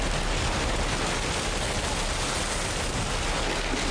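Heavy rainstorm: a steady, dense crackle of rain and wind beating on plastic sheeting.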